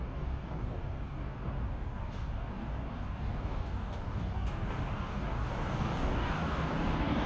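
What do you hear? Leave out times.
City buses' diesel engines running as they pull away and drive through the terminal, with the rumble rising and falling.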